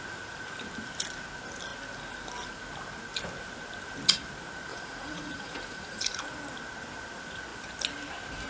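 A person eating rice and fish curry by hand, with soft chewing and mouth sounds and a few short sharp clicks, the loudest about four seconds in. A faint steady high whine sits underneath.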